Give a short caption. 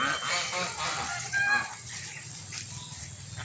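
A flock of white domestic geese calling.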